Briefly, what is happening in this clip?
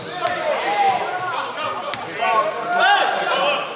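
Basketball game play in a large gym: the ball bouncing on the hardwood court, with players and benches calling out throughout.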